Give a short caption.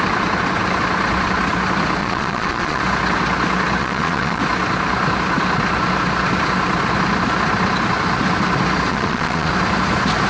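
GWR Small Prairie 2-6-2 tank locomotive approaching slowly with its coaches.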